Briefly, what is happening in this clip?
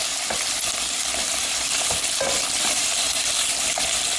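Pork belly and pork neck pieces frying with garlic cloves in a nonstick pan, sizzling steadily with many small spits and crackles of fat. Now and then tongs knock and scrape on the pan as the meat is turned.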